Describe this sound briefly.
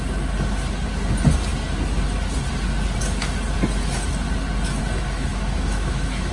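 RER commuter train standing at a station platform, heard from inside the carriage: a steady low hum from its running equipment, with a few sharp clicks and knocks.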